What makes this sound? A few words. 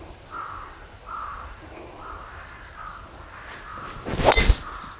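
golf driver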